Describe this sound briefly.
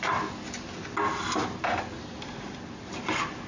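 A table knife clinking and scraping against a steel dhokla steaming plate and a ceramic serving plate as steamed pieces are lifted out.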